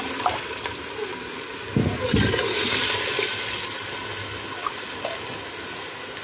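Lentils (dal) sizzling and being stirred with a wooden spoon in a hot clay handi, just after water has been added to the ghee-fried lentils. About one and a half seconds in there is a low knock, followed by a louder hiss for about a second.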